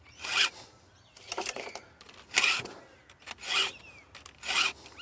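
A Stihl file-guide sharpener, with a round file working the cutter and a flat file working the raker, is pushed across a chainsaw chain's teeth. It makes five even rasping strokes, about one a second.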